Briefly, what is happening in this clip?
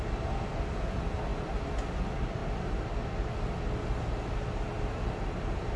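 Steady low rumble with a faint, even machinery hum, heard on the deck of a docked cruise ship.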